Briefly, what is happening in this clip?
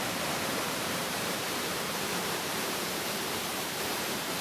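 Avalanche Falls pouring through a narrow granite gorge: a loud, steady rush of falling and cascading water.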